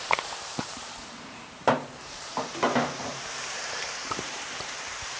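Beef burger patties sizzling steadily on a hot plancha griddle plate, with a sharp knock about two seconds in.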